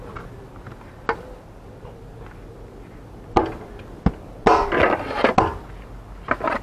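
Plastic side panel of a Zontes Tiger 125 motorcycle being pressed back onto the frame by hand: a scatter of sharp clicks, knocks and short rattles, the loudest past the middle, as the panel is knocked and snapped into place.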